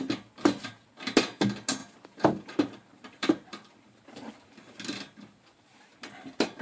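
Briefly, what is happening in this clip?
Irregular clicks, knocks and clanks of hand work on a garage door's steel vertical track and roller bracket.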